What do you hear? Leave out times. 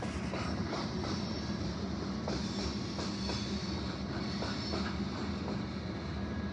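Freight cars rolling past on steel wheels, a steady rumble with wheels squealing on the rails.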